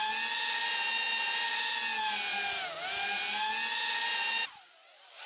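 Racing quadcopter on four-blade DAL Q5040 props spun by Emax RS2205 brushless motors, whining loudly as it flies close by. The pitch dips briefly about three seconds in and comes back up. The whine cuts off abruptly about four and a half seconds in, leaving much quieter sound.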